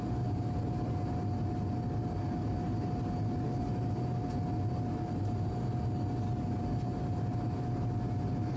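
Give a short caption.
Cabin sound of a BAe 146-family 'Jumbolino' climbing after takeoff: the steady, loud roar of its turbofan engines heard through the fuselage, with a deep drone underneath.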